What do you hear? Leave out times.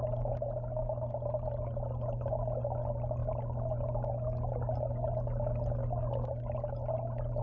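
Steady, muffled rush and churn of water circulating from an aquarium waterfall, heard from underwater inside the tank, with a deep steady drone beneath it.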